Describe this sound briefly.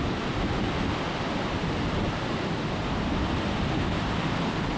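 Steady, loud rushing noise with no pitch.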